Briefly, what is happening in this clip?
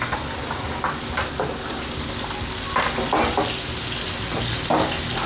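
Lamb pieces sizzling and spitting in their fat in a hot metal pan in a wood-fired oven.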